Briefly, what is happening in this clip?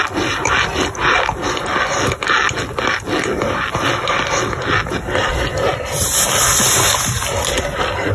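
Gloved hand crumbling and squeezing dry, powdery boiled-brick chunks in a plastic tub.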